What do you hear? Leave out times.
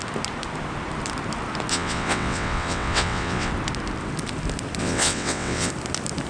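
Wood campfire of split logs crackling, with sharp pops scattered throughout.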